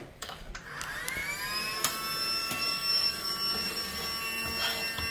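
Casdon toy Dyson handheld vacuum's small battery motor switched on about half a second in, its whine rising in pitch as it spins up and then holding a steady high whine. A few light knocks come just before it starts.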